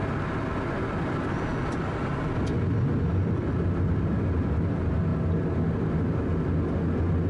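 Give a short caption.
Steady cockpit noise of a Cessna Citation M2 jet in flight: engine and airflow noise with steady high tones.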